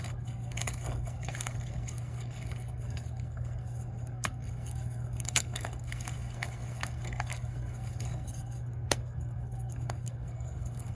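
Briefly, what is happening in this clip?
Blocks of dyed gym chalk being crushed and crumbled by hand, a steady crumbling crunch with now and then a sharper crack as a chunk snaps. A steady low hum runs underneath.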